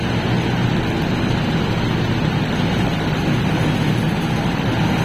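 Freshly overhauled Honda ADV160 scooter's single-cylinder engine idling steadily and smoothly.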